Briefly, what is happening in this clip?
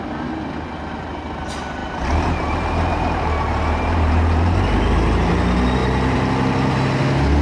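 Fire service aerial platform truck (Bronto Skylift) driving slowly past close by, its diesel engine running loudly.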